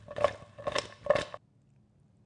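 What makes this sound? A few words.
fried chicken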